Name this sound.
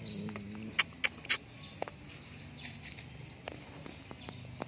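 bird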